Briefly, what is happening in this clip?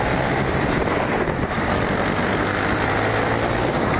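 A go-kart's small petrol engine heard from on board at full loudness, its pitch rising and falling as the kart accelerates and brakes around the track.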